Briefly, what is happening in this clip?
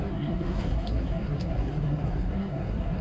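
Airbus A321 cabin noise while taxiing: the jet engines running at low taxi power, a steady drone with several constant hum tones, heard inside the cabin.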